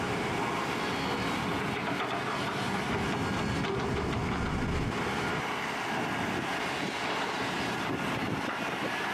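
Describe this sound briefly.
Diesel engines of heavy earthmoving machines (excavators, a dump truck, a road roller) running.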